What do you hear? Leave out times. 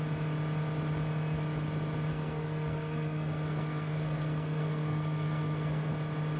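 Motorboat engine running steadily under way, a constant low drone that does not change in pitch or level.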